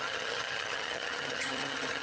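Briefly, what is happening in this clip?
Small electric citrus juicer's motor spinning the reamer cone under an orange half pressed down on it.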